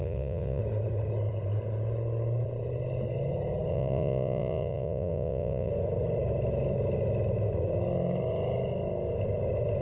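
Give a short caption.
Cammed Camaro SS V8 running through an MBRP exhaust, heard at the tail of the car: a steady cruising drone with rushing air.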